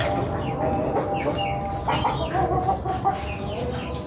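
Rooster clucking in short calls, with a louder pair about halfway through.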